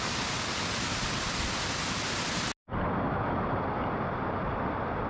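Waterfall pouring over rock right at the microphone, a loud steady rush of water. It drops out for an instant about halfway through and comes back duller, with less hiss.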